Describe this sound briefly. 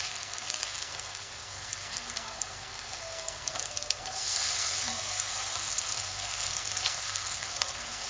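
Eggplant slices frying in hot sunflower oil in a non-stick pan: a steady sizzle with crackle.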